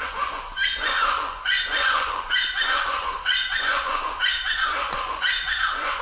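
An animal call repeating about once a second, each call falling in pitch, over the faint hiss of rain.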